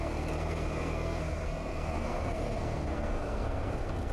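Adventure motorcycle engine running at a steady pace while riding, with a steady rush of wind and road noise over it.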